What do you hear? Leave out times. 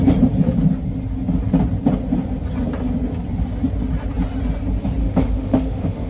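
Class 456 electric multiple unit on the move.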